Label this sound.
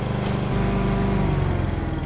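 lawn mower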